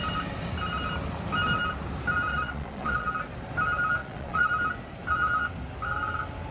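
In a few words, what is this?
concrete mixer truck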